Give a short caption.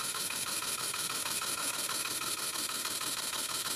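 Small model three-cylinder radial engine running steadily on compressed air, a fast, even chuffing of air exhaust from its cylinders.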